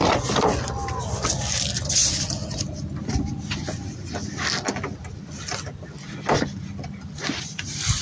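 A car door being opened and someone climbing into the car: a few clicks of the door handle and latch near the start, then scattered knocks and rustling, with one sharp knock about six seconds in.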